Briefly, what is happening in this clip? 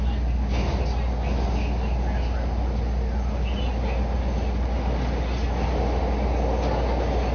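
CTA Red Line subway train running through the tunnel between stations.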